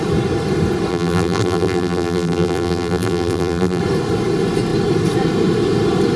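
Jet airliner engine noise heard from inside the cabin: a steady low rumble with a faint set of steady higher tones over it.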